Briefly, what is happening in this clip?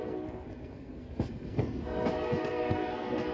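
Passenger train passing.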